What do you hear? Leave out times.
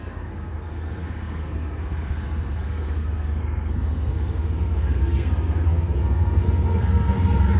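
Union Pacific SD60 diesel locomotive's two-stroke EMD 16-710 V16 engine approaching with its train: a low, steady rumble that grows steadily louder as it nears.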